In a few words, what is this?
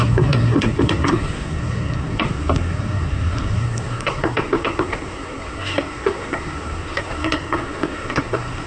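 DVD player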